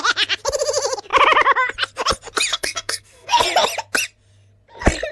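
A woman laughing hard: rapid high-pitched pulses of laughter, then gasping breaths and short bursts. Near the end comes one last laugh that slides down in pitch.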